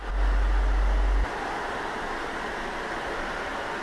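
Water discharging hard from the relief valve of a reduced pressure zone backflow preventer: a steady rushing spray, with a deep rumble under it for the first second and a half. The discharge is the sign that water has got into the zone at a pressure equal to the pressure coming in.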